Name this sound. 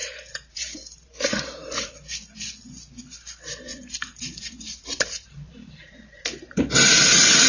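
face washing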